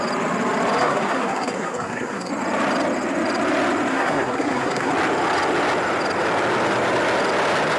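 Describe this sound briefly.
Formation of Snowbirds CT-114 Tutor jets, each with a single turbojet, passing overhead in a steady, loud roar.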